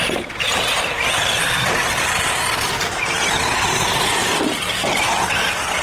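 Radio-controlled trucks racing on a dirt track: the motors whine, rising and falling with the throttle, over the gritty noise of the tyres on dirt, with a few sharp knocks as the trucks hit and land off the ramps.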